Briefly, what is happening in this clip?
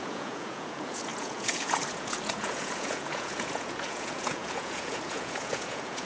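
Steady rush of a fast-flowing, flood-swollen muddy river.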